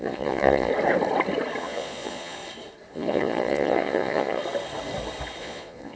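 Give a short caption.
Scuba diver breathing through a regulator underwater.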